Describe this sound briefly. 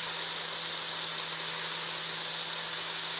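Angle grinder running with a red polishing pad, buffing the steel blade of a pruner clamped in a vise: a steady motor whine over a hiss of the pad on the metal.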